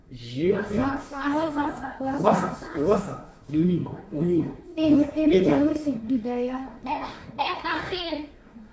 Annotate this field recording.
Some children and teacher learning arab language in the Ampère school.